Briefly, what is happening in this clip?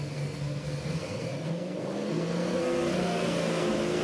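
Ford 347 stroker small-block V8 running on an engine dyno.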